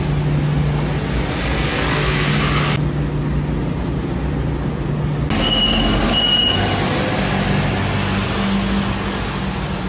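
A coin-operated washing machine's steady hum in the first few seconds, then street traffic on a wet road with a minibus passing. Two short high beeps sound about six seconds in.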